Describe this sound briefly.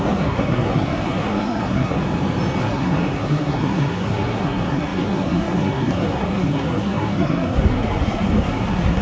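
Wirtgen asphalt cold milling machine running and grinding up road pavement.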